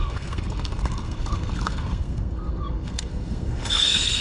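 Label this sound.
fishing reel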